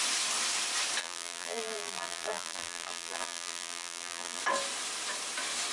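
Minced pork sizzling steadily as it is stir-fried in a frying pan, with a wooden spatula stirring and a few sharp knocks against the pan, the loudest about four and a half seconds in.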